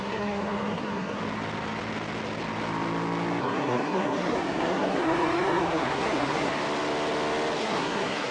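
Twin-cylinder race motorcycle engine heard onboard over a steady rush of wind. The engine note holds fairly level at first, then rises steadily under acceleration from about three and a half seconds in, and drops suddenly near the end.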